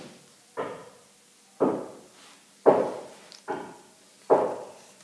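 A steady series of sharp knocks, about one a second, each ringing briefly after the hit.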